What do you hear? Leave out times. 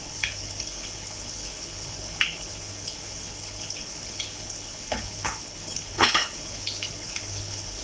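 Batter-coated bananas deep-frying in rice bran oil in a nonstick pan: a steady high sizzle with scattered pops.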